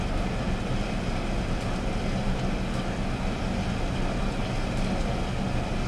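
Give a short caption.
Coffee roaster running mid-roast: the steady whir of its drum motor and fan, with occasional faint ticks.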